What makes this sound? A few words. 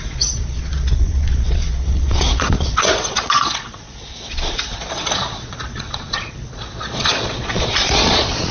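toy cars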